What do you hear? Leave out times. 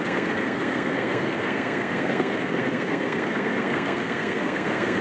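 Steady running noise of a moving bus.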